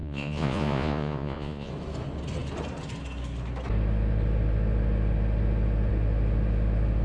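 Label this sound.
skid steer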